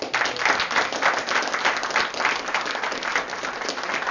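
Audience applauding: many people clapping at once, loud and steady, starting abruptly.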